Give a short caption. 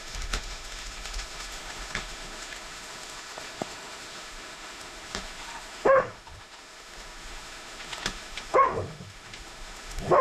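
Steady rain patter with scattered drop ticks.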